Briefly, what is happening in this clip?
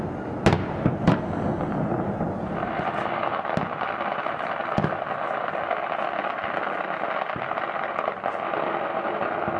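Aerial firework shells bursting with sharp, irregular bangs, several of them close together.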